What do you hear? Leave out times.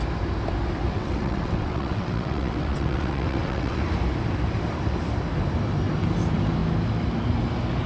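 Steady road traffic noise: vehicles running and passing.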